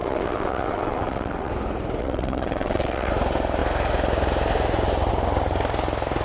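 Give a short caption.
Military Cougar twin-turbine helicopter on a very low pass.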